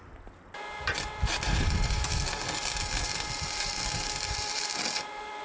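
Electric arc welding on a steel frame: a crackling hiss that starts about two seconds in and cuts off abruptly about five seconds in, over a steady high whine.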